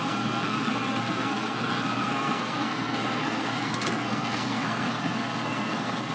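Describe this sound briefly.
Hand-held gas torch burning with a steady hiss while its flame heats silver pieces to flow solder.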